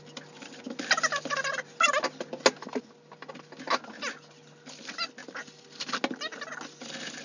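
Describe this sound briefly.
A rag rubbed and wiped across a damp vinyl door panel.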